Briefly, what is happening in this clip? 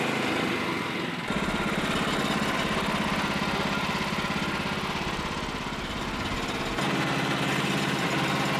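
Woodland Mills HM126 bandsaw mill running on its Kohler gasoline engine while the blade saws a board off a squared log.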